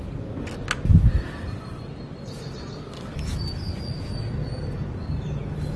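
A measuring spoon clicks and knocks against a small glass bowl about a second in as spices are tipped into it, over steady outdoor background noise with a faint high bird chirp. All sound cuts off abruptly near the end.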